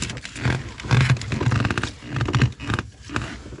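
Plastic multi-function switch connector and its wiring harness being worked and pushed into its seat on the steering column. It makes a run of irregular rustles and knocks.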